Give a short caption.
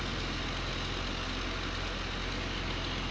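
An engine runs with a steady drone. After a short break, a Stihl chainsaw cuts into the base of a standing pine trunk.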